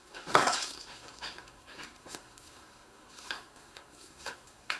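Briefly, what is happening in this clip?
A Mystic Mondays Tarot deck being shuffled and its cards laid out one by one on a cloth-covered table: faint scattered taps and card slaps.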